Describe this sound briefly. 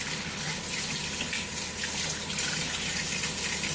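Kitchen faucet running into a sink, the water splashing over a plastic Spam slicer being rinsed under it, with a few light knocks. A steady hum from an air fryer runs underneath.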